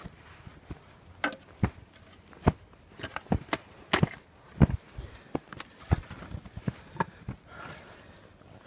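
A small bushcraft snow shovel digging into and scraping through snow, with boots crunching in the snow: an irregular run of short, sharp crunches and scrapes.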